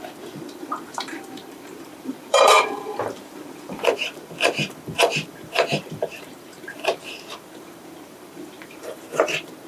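Kitchen knife cutting salted pork fat (salo) on a wooden cutting board: a series of short knocks as the blade strikes the board, mostly about half a second apart. About two seconds in there is one louder, longer rattling knock.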